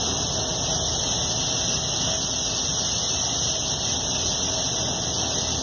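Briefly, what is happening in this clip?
Iwata Supernova spray gun laying clear coat, a steady hiss of atomising air with no breaks, over the rush of the spray booth's airflow.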